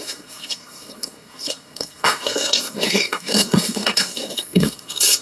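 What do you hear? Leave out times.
Metal parts of a 150cc engine clinking and clanking as they are handled: the timing chain, cam sprocket and crankshaft being lifted out of the open crankcase.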